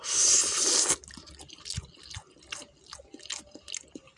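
Person slurping hot instant noodles in soup: one loud slurp for about a second, then chewing with small wet clicks.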